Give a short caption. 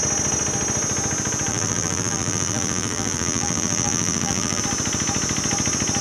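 Single-cylinder diesel engine of a two-wheel hand tractor running under steady load with a rapid knocking chug as it drags a leveling sled through a muddy rice paddy.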